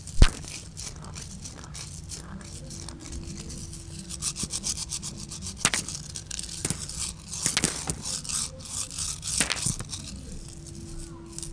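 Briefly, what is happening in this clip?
Vacuum cleaner sucking up crunchy debris: dense crackling and rattling as bits are pulled in.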